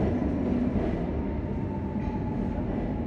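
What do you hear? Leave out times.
Lisbon Metro train running through a tunnel, heard from inside the carriage: a steady rumble of wheels on the track with a steady whine above it and a few light clicks.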